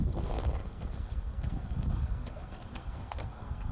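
A horse in a rug walking slowly over dry, packed dirt, its hooves stepping and scuffing in a few scattered soft clicks over a low rumble.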